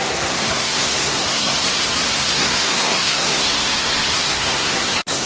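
Steady rush of a waterfall pouring down a rock face and splashing onto boulders into a stream, heard up close, with a split-second dropout about five seconds in.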